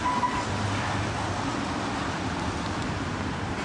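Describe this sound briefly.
Vermont Railway diesel locomotive No. 201 moving slowly with a string of tank cars: a steady engine hum under rolling wheel noise, with scattered clicks of wheels over the rail.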